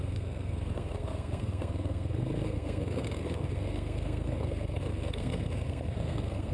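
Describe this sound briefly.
Honda TRX 90 quad's small single-cylinder four-stroke engine running steadily as the ATV rides along a dirt trail, heard from the rider's helmet.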